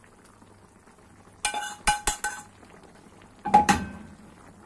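Metal utensil scraping and knocking against a frying pan as thick tomato-vegetable sauce is scraped out into a skillet: a run of clattering scrapes with a ringing metallic tone about one and a half seconds in, then another short clatter near the four-second mark.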